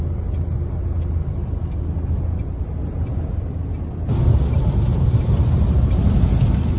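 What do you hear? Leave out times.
Steady low rumble and wind noise of a sandstorm, heard from inside a truck cab.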